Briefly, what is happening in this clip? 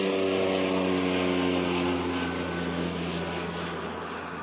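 Cessna 208B Grand Caravan's single Pratt & Whitney PT6A turboprop passing the microphone.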